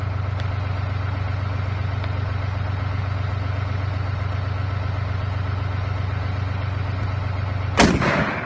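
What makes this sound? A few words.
rifle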